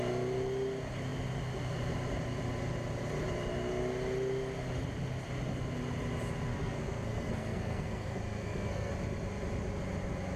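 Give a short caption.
Sport bike engine running at highway speed, with a steady rush of wind and road noise.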